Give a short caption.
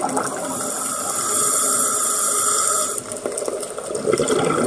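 Scuba diver breathing through a regulator underwater.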